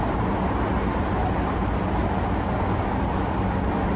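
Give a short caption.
Tobu 50000-series electric train running through a tunnel, heard from inside the passenger car: a steady rumble of wheels on rail with a constant hum.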